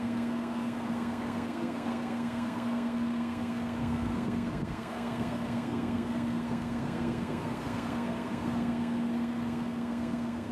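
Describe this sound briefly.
Steady rushing background noise with a constant low hum running under it.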